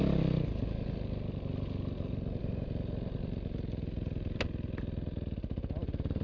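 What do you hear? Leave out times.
Dirt bike engine running under way.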